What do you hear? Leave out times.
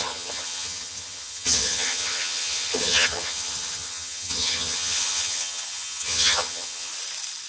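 Cubes of beef liver sizzling as they fry in a cast-iron kazan, with a slotted spoon stirring and knocking against the pot.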